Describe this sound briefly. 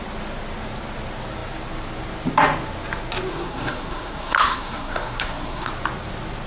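Scattered sharp plastic clicks and taps, about seven in all at irregular intervals, as the snap-on back cover of a Motorola Moto E6 Plus is opened and its battery taken out.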